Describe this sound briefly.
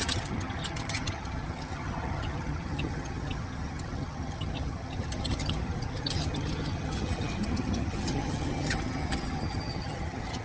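A person eating tacos and chili: chewing, with scattered clicks and scrapes of handling the food and its container, over a steady low rumble.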